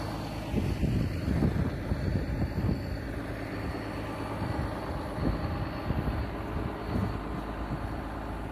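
Farm tractor's diesel engine running steadily at a constant speed, heard from close by outside, with some uneven low rumbling over it.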